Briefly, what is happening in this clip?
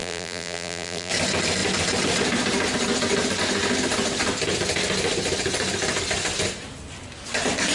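Robotis Bioloid GP humanoid robot walking: its Dynamixel AX-18A servos whirring and its feet clattering rapidly on the floor. The sound breaks off briefly several times between gait sequences.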